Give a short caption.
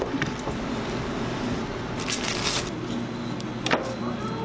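Chef's knife slicing a plastic-wrapped cucumber on a plastic cutting board: a few sharp, irregularly spaced knocks of the blade through the cucumber onto the board, with a brief crinkle of the plastic wrap, over a steady background hum.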